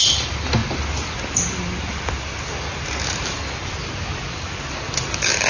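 A small plastic snack cup and spoon being handled: a sharp click just after the start, a few soft clicks, and a short crinkle near the end.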